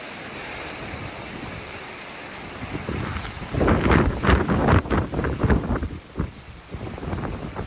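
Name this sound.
wind and rain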